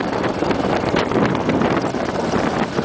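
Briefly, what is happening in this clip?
Cagiva W16 motorcycle's single-cylinder engine running under way on a gravel dirt road, largely masked by heavy wind noise on the microphone. Scattered short clicks and knocks come through from the rough surface.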